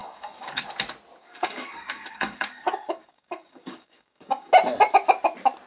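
Rooster clucking, with a quick run of short, loud clucks near the end. A few sharp knocks come about half a second in.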